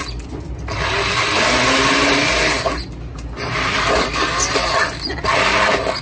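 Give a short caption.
Electric immersion blender running in short pulses, its blade chopping and pureeing boiled tomatoes in a stainless steel bowl. The motor stops and restarts several times.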